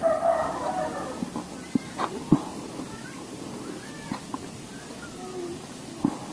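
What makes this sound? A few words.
rooster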